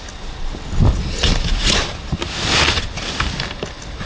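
Handling and movement noise close to a webcam microphone: a few sharp knocks and clicks about a second in, then a brief rustling rush.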